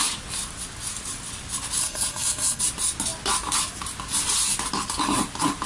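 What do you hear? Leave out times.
Light scratchy rubbing and crackling of plastic as a small plastic cup of acrylic paint is handled and poured into a plastic flip cup, in quick irregular bursts.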